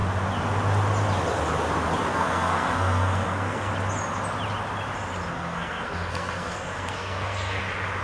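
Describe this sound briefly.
Vehicle noise.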